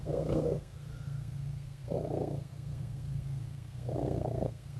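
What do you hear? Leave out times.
Domestic cat purring steadily while being stroked.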